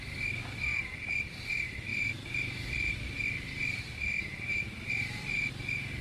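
Cricket chirping in a steady, even rhythm, about two to three high chirps a second, over a low steady rumble.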